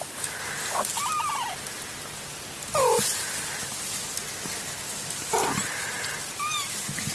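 Newborn kittens giving faint, short, high mews every second or two. The loudest is a falling cry a little before halfway.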